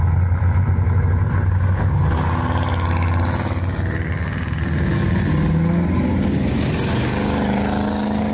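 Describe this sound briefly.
A string of hot rods and muscle cars driving past one at a time: a vintage black hot rod sedan, a lowered red Chevrolet C10 pickup.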